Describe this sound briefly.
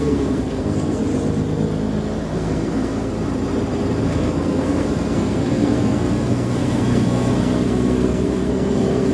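Interior sound of a Class 172 Turbostar diesel multiple unit pulling away and gathering speed: the underfloor diesel engine runs under power, its note climbing and dropping back several times as it works up through the gears, over a steady rumble of the wheels on the track.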